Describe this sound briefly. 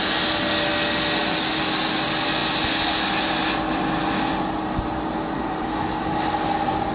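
Polycarbonate hollow sheet extrusion line running: a steady mechanical hum with several constant tones from its motors.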